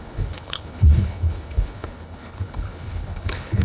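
Scattered clicks and taps of a laptop keyboard and trackpad, with a few dull thumps, the loudest about a second in.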